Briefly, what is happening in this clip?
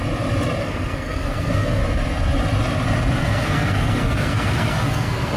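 2018 Toyota 4Runner TRD Off-Road's 4.0 L V6 engine running as the truck crawls over rock.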